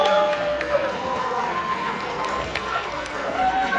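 Indistinct voices talking over one another: the background conversation of a restaurant dining room.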